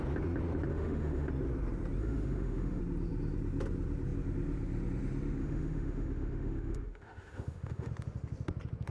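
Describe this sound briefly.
Motorcycle engine running under way, its pitch rising and falling as the rider works the throttle.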